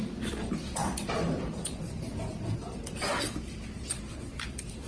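Boiled red crab being eaten by hand: quiet, scattered clicks and cracks of shell being bitten and picked apart, with soft sucking at the shell. The sharpest cracks come about a second in and again just past three seconds.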